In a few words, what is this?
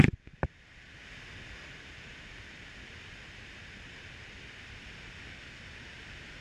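waterfall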